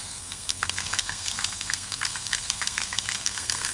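Aerosol spray can of polyacrylic hissing as it sprays a coat over cracked solar-panel glass, the hiss dotted with irregular crackling clicks.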